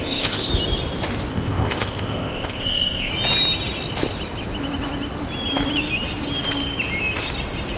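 Footsteps crunching on a dry, leaf-strewn dirt trail, a step about every second, with small birds chirping and trilling.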